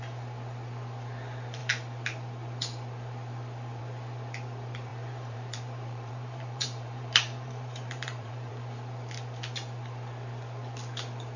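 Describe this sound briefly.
King crab leg shells cracking and snapping as they are broken apart by hand: scattered sharp cracks and clicks.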